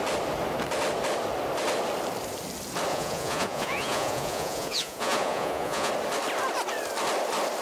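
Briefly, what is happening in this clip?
Gunfire: single shots and bursts of automatic fire, cracking irregularly throughout, over a steady hiss of heavy rain.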